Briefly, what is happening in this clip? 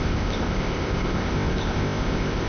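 Cabin noise inside a Nova hybrid city bus, a steady low hum of the drivetrain under road noise.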